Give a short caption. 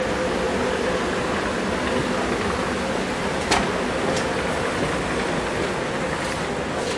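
Steady mechanical rumble with an even hum from a running escalator, with a few faint clicks.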